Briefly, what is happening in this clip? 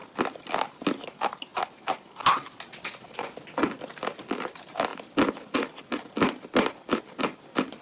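Dry Turkestan white clay being bitten and chewed.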